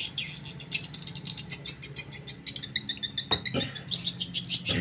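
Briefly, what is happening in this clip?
Recorded swiftlet calls played through horn tweeters: fast, dense trains of high chittering chirps and clicks, with a few sharper clicks standing out.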